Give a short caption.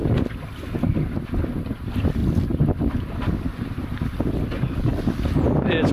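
Strong wind buffeting the microphone in uneven gusts, over choppy sea water slapping against a small boat's hull.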